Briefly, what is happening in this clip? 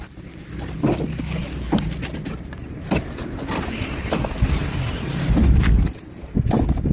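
Mason's trowel knocking and scraping on bricks and mortar in irregular sharp taps, with voices and a running motor vehicle in the background.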